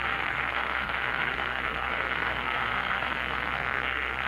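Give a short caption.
Steady in-flight cabin noise of a single-engine light aircraft: the piston engine and propeller run at a constant setting as an even drone, with no change in power.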